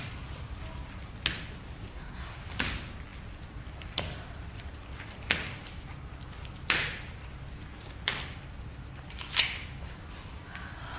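A stick struck sharply on a wooden stage floor in a slow, steady beat: seven strikes, about one every second and a half.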